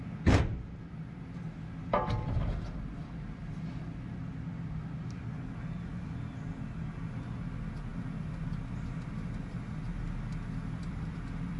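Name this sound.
cordless driver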